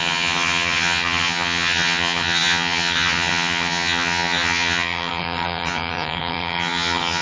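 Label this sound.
pet clippers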